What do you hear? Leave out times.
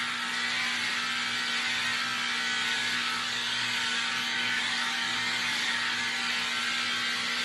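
Electric hair clippers running with a steady buzz as they shave long hair off a scalp.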